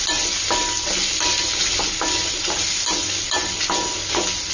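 Whole shallots and dried red chillies sizzling in hot oil in a metal kadai, with a steady sizzle under it. A wooden spatula stirs them, knocking and scraping against the pan about ten times with a short metallic ring.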